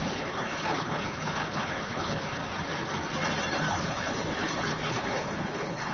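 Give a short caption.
Asphalt drum mix plant machinery running, a steady noise, as its conveyor belt carries aggregate away from a feed bin chute that had jammed with material.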